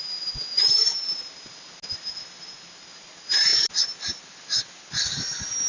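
Angle grinder running with a steady high whine. Short bursts of gritty hiss come as the steel knife blade is pressed against the spinning disc, the loudest about three and a half seconds in.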